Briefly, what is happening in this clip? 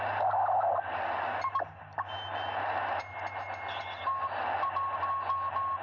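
Degen DE1103 shortwave receiver in single sideband, tuned slowly across the 40-metre amateur band: a steady hiss of band noise, cut by short dropouts as the frequency steps.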